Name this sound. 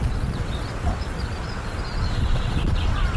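birds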